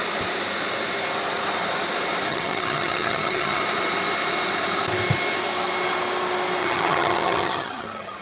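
Workshop vacuum cleaner running steadily, sucking sawdust through its hose via the blast gate. About seven and a half seconds in it is switched off and its motor whine falls in pitch as it winds down.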